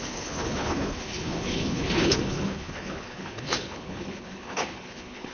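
Tram doors closing: a swell of sliding and air noise that peaks about two seconds in, followed by two sharp clicks about a second apart.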